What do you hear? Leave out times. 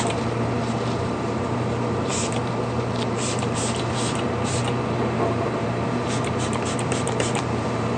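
Plastic trigger spray bottle misting a thinned shellac finish onto carved cherry wood: quick spritzes fired in runs, with short pauses between runs, over a steady low hum.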